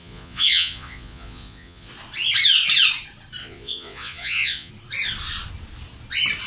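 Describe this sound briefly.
Indian ringneck parakeets squawking: a string of about ten loud, high-pitched calls, some short and some coming in quick runs.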